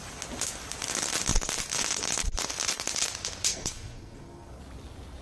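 A firecracker burning on ice, giving a fast run of crackling pops for about three seconds, then a muffled bang about three and a half seconds in that throws up ice and water.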